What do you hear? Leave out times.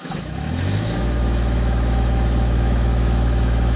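RK25 compact tractor's diesel engine starting up.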